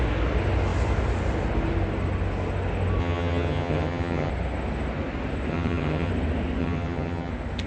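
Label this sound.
air rifle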